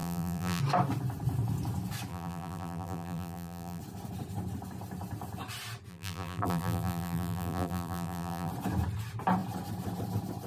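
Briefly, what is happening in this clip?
Scattered light knocks and clicks of tools and parts being handled during car body repair, over a steady low hum.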